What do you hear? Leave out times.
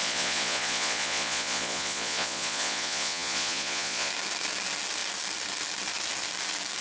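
Sigweld HandyWELD 130 gasless MIG welder running flux-cored wire on 5 mm steel.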